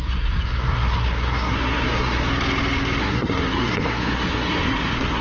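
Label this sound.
car engine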